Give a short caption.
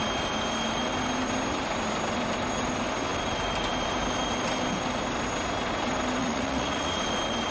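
Steady, loud machinery noise from a concrete mixer truck and a trailer concrete pump running together during a concrete pour.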